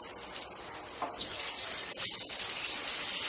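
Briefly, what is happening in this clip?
Besan-battered bread slices deep-frying in hot oil: a steady sizzle with irregular crackling.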